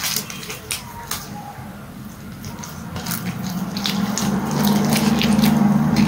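Soft, oiled msemen dough squishing and clicking wetly as it is pinched off and rolled into small balls by hand. A low steady hum grows louder in the second half.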